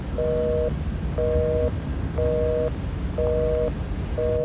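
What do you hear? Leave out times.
Telephone busy signal.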